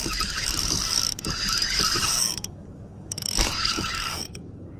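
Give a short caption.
Fishing reel cranked in spurts, a whirring of its gears with short pauses, while a fish is played on the rod.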